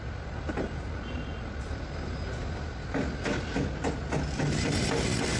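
Low steady rumble of a running engine. From about three seconds in, a quick run of sharp knocks, about three a second, as metal parts are knocked together while being handled.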